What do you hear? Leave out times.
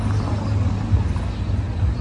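Steady low traffic rumble of a street, with two pairs of sharp knocks.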